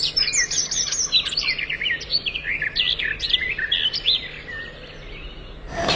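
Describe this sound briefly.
Small birds chirping, many short quick calls overlapping.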